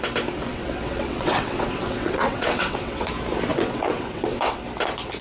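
Hands handling a shrink-wrapped cardboard trading-card box just cut open with a knife, making irregular light clicks, taps and plastic crinkles.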